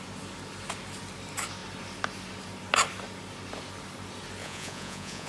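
Kitchen knife dicing a tomato on a plastic cutting board: short, sharp knocks of the blade striking the board at irregular intervals, about one a second, the loudest about two and a half seconds in.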